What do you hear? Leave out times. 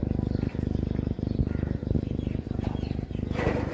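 Alexandrine parakeets pecking at chopped green chilli: soft, irregular clicks over a steady low hum.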